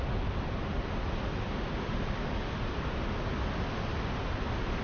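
Steady rushing noise of a fast river and a waterfall in a rock canyon, mixed with wind buffeting the microphone.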